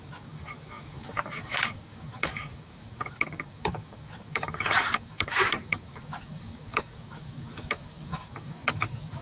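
Scattered sharp clicks and taps at irregular intervals, with a short rustling stretch about halfway through.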